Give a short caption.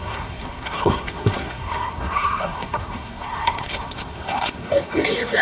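Goats bleating with a trembling, wavering pitch.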